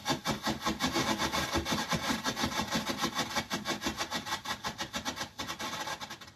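Firework strobe pot burning down, giving off a rapid train of pulsing pops that come faster as it nears its end. The pulses then fade and stop just before the end as the strobe burns out.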